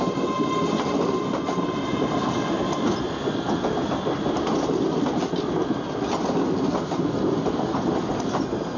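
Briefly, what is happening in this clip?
ScotRail class 385 electric multiple unit running past along the platform: steady running noise from wheels and underframe, with frequent sharp clicks as the wheels pass over rail joints and pointwork.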